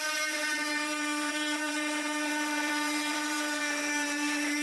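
Oscillating multi-tool with a diamond blade cutting through cement board: a steady high-pitched buzzing whine that holds one even pitch throughout.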